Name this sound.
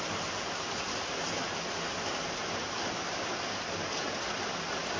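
rain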